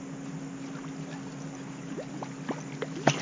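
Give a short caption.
A bass blowing up on a topwater lure right beside the boat.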